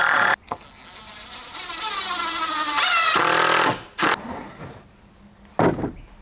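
Power drill driving screws into wood: the motor whines up in pitch as the trigger is squeezed, in two long loud runs and then two short bursts.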